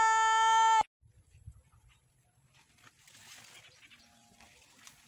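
A man's voice holding one long, loud, steady high note that cuts off abruptly about a second in. Only faint background noise follows.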